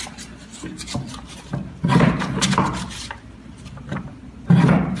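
A sheet of brown paper rustling and scraping as it is handled and slid between the steel plates of a lever-operated RCT sample cutter, with louder bursts about two and four and a half seconds in.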